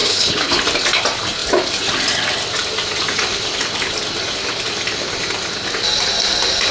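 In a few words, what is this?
running water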